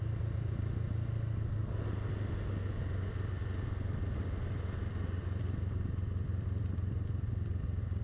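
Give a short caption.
Honda Rebel 500's parallel-twin engine running at low, steady revs on a slow downhill ride, over a constant hiss of wind and road noise.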